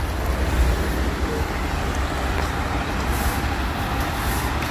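Diesel garbage truck engine running at a distance, a steady low rumble.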